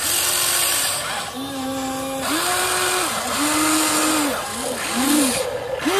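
Electric motors of a Huina RC excavator whining in a string of short runs, each rising in pitch as it starts and falling away as it stops, as the boom, arm and swing are worked in turn.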